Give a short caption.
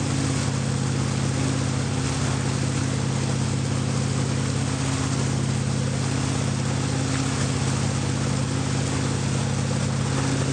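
Towing motorboat's engine running steadily at speed, holding one pitch, with the rush of water from the hull and wake.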